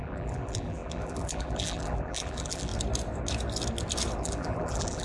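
Small plastic toy pieces and packaging being handled, giving a scattered string of light clicks and crinkles, over the steady low rumble of a car's cabin.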